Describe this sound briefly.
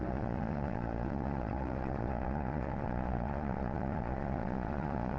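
Snowmobile engine running steadily at cruising speed while towing a loaded sled.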